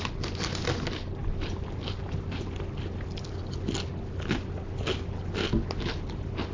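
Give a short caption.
A person chewing a mouthful of wavy potato chips close to the microphone.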